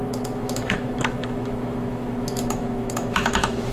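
Irregular keystrokes and clicks on a computer keyboard and mouse, with a quick cluster of clicks near the end, over a faint steady electrical hum.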